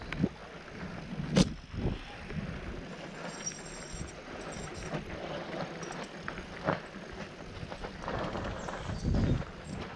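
Mountain bike riding over a rocky trail: the rough rumble of tyres on rock and dirt, broken by sharp knocks of the wheels and frame hitting rocks. The loudest knock comes about one and a half seconds in.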